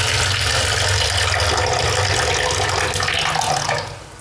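Water running hard from a wall-mounted tap into a sink, cut off about three and a half seconds in as the tap is turned shut.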